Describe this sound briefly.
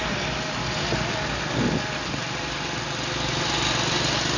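A vehicle engine running steadily on the move, with road noise and a few short knocks or rattles.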